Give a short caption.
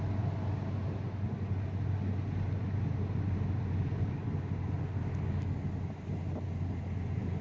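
Car's engine and tyre noise heard from inside the cabin while driving at a steady speed: a continuous low drone with road rumble.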